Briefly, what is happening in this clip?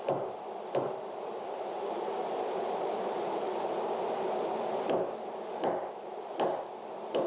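Hammer blows on a wooden wall stud.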